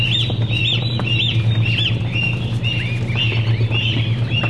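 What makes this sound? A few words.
duckling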